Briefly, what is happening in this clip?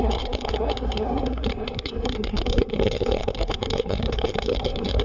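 Mountain bike rolling along a gravel and dirt track: a steady rumble and rattle of tyres and bike, with wind rushing over the camera's microphone.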